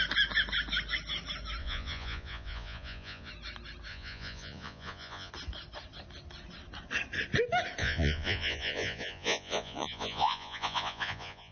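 Laughter: a long string of quick, repeated 'ha' sounds. It is strongest at the start, fades in the middle, and picks up again for the last few seconds.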